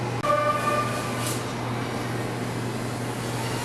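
A short pitched toot, about half a second long and starting about half a second in, over a steady low hum.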